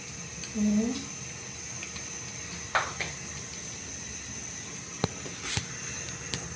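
Egg omelette frying in oil in a pan on a gas stove: a steady, soft sizzle, with a few faint clicks about four and a half to five and a half seconds in.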